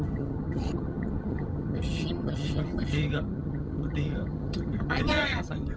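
Steady low rumble of a car's cabin, under talking. A raised, high voice rises and falls near the end.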